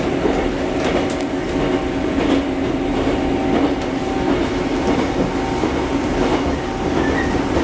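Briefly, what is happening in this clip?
Running noise heard inside a JNR 123 series electric train car at a steady speed: a steady hum from the running gear, with the wheels clicking over rail joints.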